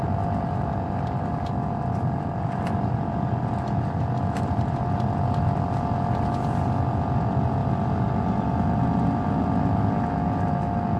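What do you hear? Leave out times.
Caterpillar C13 diesel engine of an MCI D4500CL coach running under load, heard from inside the bus, with a steady whine over the rumble.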